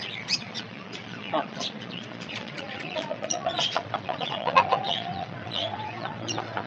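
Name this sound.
chicken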